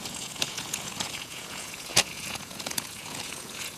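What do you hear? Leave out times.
Crinkling and rustling of a plastic food bag, with light knocks and clicks of a metal camping pot, in bursts with quieter gaps between.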